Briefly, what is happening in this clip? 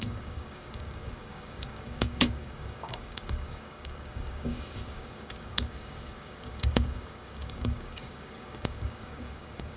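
Plastic building bricks clicking and snapping together as fingers press and fit small pieces, in irregular sharp clicks.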